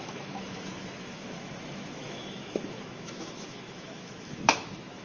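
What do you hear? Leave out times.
A whole coconut struck hard against a stone rod to crack its shell: sharp knocks.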